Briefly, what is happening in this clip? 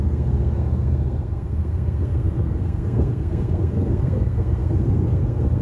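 A vehicle's engine running steadily, a low hum with a constant pitch.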